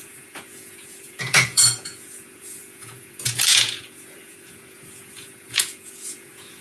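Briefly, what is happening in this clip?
Stainless steel strainer and pan clinking as they are handled and set down.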